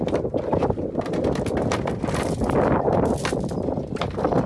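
Anchor chain clinking and knocking irregularly against the boat's gunwale as it is hauled up hand over hand, over a steady low rushing noise.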